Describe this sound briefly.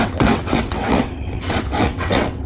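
Knife cutting through the cardboard of a shipping box in short, irregular strokes.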